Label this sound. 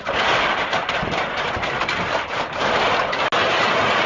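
aluminum cans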